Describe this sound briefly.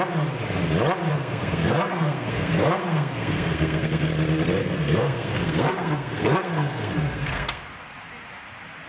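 Suzuki GSX-R750R race bike's inline four-cylinder engine being blipped on a stand.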